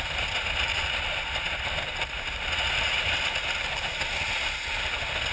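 Sailboat driving fast through choppy seas under sail: a steady rush of water and spray along the hull, over a low rumble of wind buffeting the microphone.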